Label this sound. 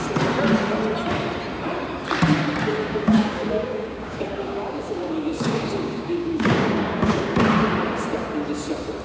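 cornhole bag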